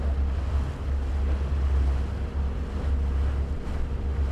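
Small passenger motor launch under way: a steady low engine drone with water rushing along the hull and wind buffeting the microphone, gustier in the second half.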